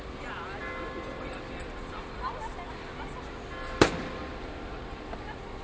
Löhrrondell, square, Koblenz, Deutschland - Löhrrondell 9
Binaural recording of the square. Second day, a saturday, ninth of several recordings to describe the square acoustically. On a bench, children's day, homeless people discussing.